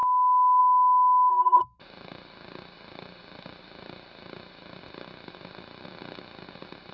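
A loud steady test-tone beep, the kind that goes with TV colour bars, held for about two seconds and cut off by a click. Hissing, crackling television static follows.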